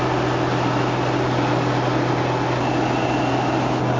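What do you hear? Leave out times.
A light propeller aircraft's engine droning steadily, heard inside the cabin.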